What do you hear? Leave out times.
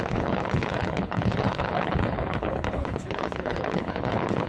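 Aerial fireworks display: a dense, unbroken barrage of bangs and crackling from shells bursting overhead.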